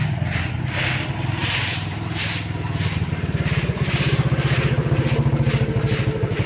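A small step-through motorbike engine puttering at low speed as it pulls up close, then idling with an even, rapid beat. A rustling hiss recurs over it every second or so.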